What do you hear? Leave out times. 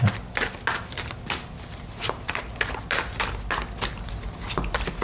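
A deck of tarot cards shuffled by hand, packets passed from one hand to the other.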